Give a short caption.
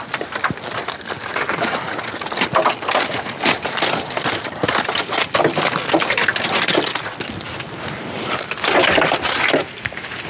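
Clusters of young oyster shells crackling and clattering as they are stripped by hand from spat-collector sticks and dropped into a plastic crate.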